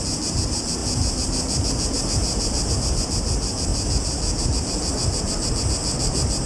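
A chorus of cicadas buzzing steadily with a fast, even pulsing, over a low rumble of wind or distant traffic.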